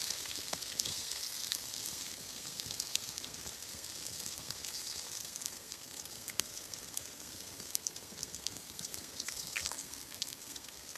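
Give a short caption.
Breaded walleye fillets deep-frying in a pan of hot oil over wood coals.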